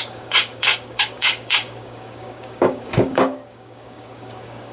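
Marble pestle knocking against a marble mortar: a quick run of about six light, sharp taps, then three heavier knocks close together about a second later.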